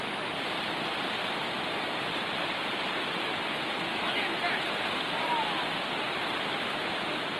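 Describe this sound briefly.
Loud, steady rushing noise of flowing water, with a few faint short calls heard over it.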